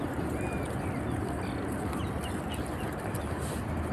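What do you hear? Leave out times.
Puppies eating food spilled from a plastic bag on gravel: faint chewing and rustling over a steady low background rumble, with a few faint bird chirps.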